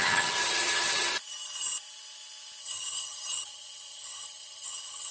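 Belt grinder grinding steel: a dense steady grinding noise for about two seconds that cuts off abruptly. Then come four short hissy scrapes as the steel is pressed briefly against the belt.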